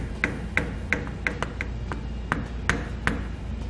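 A hammer tapping a flathead screwdriver against the locking tabs beside a trailer axle's spindle nut, bending them clear so the nut can be turned off. About ten sharp metal taps, irregularly spaced.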